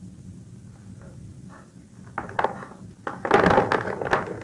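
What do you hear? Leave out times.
A soft reformed gym chalk disc being pressed and snapped by hand.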